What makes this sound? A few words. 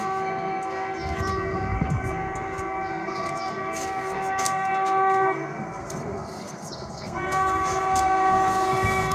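train horn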